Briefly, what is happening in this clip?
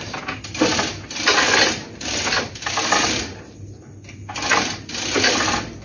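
Manual chain hoist clattering as its hand chain is pulled hand over hand, raising a hung stack of horn loudspeaker cabinets.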